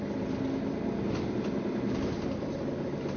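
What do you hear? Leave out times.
Mercedes-Benz Citaro facelift city bus idling at a standstill: a steady engine hum that holds its pitch, with no revving.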